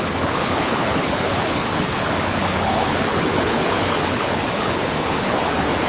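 Steady, loud, even hiss spread across all pitches, with a faint low hum underneath.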